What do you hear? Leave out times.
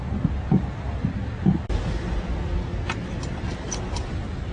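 Metal parts being handled and set down on a work surface.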